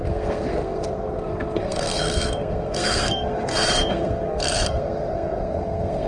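Steady hum of an electric trolling motor (Minn Kota Endura Max), with four short bursts of ratcheting, mechanical clicking between about one and a half and four and a half seconds in.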